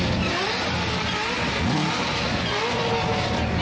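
Sports car engine revved repeatedly while standing, its pitch climbing and falling with each rev.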